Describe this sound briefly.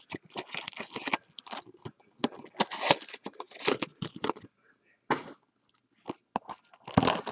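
Foil trading-card packs and a cardboard hobby box being handled, crinkling and rustling in irregular bursts with scattered clicks.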